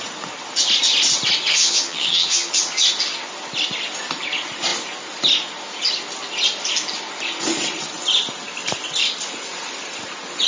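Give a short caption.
Scissors cutting packing tape and plastic wrap on a cardboard box, with crinkling and rustling in irregular bursts and a few sharp snips and clicks.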